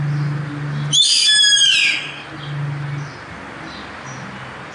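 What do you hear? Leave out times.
Yellow-headed caracara calling.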